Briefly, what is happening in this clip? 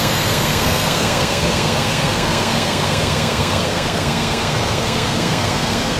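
Steady rushing noise with a low rumble underneath, from a moving passenger train.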